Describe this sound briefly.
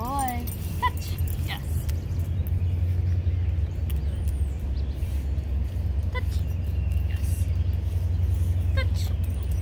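A steady low rumble.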